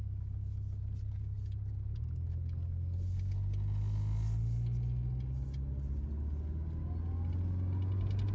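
1986 Chrysler LeBaron wagon's engine pulling away and accelerating, heard from inside the cabin: a low drone that climbs in pitch, drops back about five and a half seconds in and again at the very end as the transmission shifts up.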